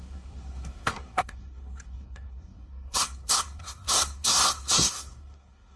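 Short blasts of compressed air from an air nozzle held to the fluid port of an ENDLESS racing brake caliper, forcing its stuck pistons out: about five bursts, the fourth the longest, with air leaking at the nozzle tip. Two light clicks come before them.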